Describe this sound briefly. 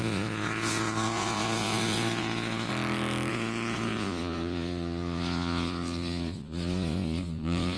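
Off-road race car engine revving hard, its pitch climbing and falling again and again, with abrupt cuts between passes.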